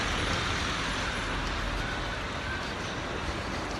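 Steady street traffic noise: a continuous low rumble of passing road vehicles.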